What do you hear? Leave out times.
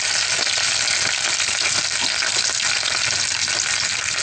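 Sigara böreği, rolled yufka pastries filled with kaşar and strained cheese, frying in hot oil in an aluminium pot: a steady sizzle.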